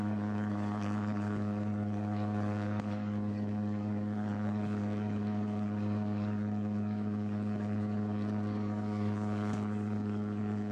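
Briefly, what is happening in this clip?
Model jet's engines running on the ground, a loud steady drone.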